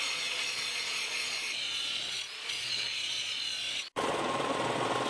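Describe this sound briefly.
Angle grinder with an abrasive disc grinding metal off the back of a cast-aluminium belt buckle held in a vise, to thin the too-thick buckle.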